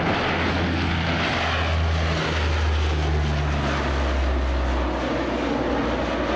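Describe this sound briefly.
Lockheed P-3 Orion's four Allison T56 turboprop engines and propellers droning as it passes low and close.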